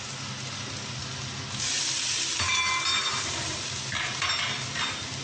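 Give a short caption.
Chicken pieces and onions sizzling in oil in a karahi as they are stirred with a silicone spatula.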